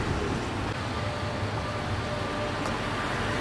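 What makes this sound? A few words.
traffic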